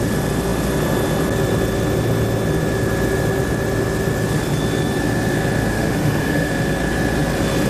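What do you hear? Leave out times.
Steady drone of a low-flying survey aircraft's engine, heard from inside the cabin, with several steady tones held throughout.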